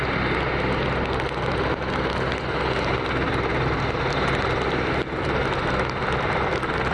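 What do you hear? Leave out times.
Military helicopter flying over, its rotor and engines making a steady noise.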